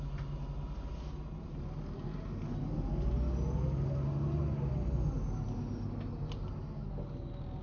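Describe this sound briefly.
MAZ-103 city bus diesel engine droning steadily while riding, heard from on board.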